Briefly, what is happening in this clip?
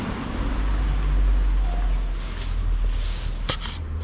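Outdoor town-street noise: a steady low rumble with a haze of noise above it.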